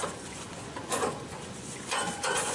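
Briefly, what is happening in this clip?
Goats bleating.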